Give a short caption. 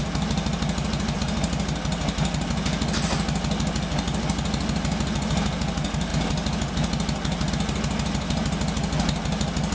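1946 Harley-Davidson FL 1200 Knucklehead V-twin engine idling steadily, with an even, rapid beat of firing pulses.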